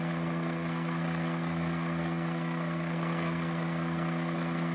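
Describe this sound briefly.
Crane truck's engine running steadily with a constant drone while it lifts a fallen tree.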